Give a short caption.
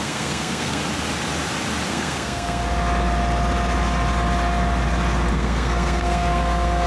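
Water pumped through large discharge hoses pouring and splashing into a canal lock, a steady rush.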